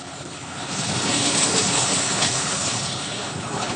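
Wheel loader's diesel engine working under load as the bucket pushes through brush and branches. The sound swells about a second in and holds steady.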